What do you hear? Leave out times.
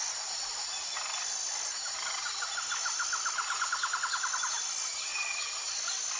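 Insects and birds calling: a steady high, pulsing insect drone.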